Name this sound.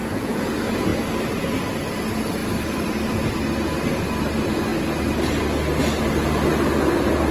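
train horn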